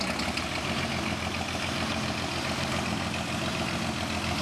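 Old forklift's engine running steadily with an even pulsing beat as the forklift drives.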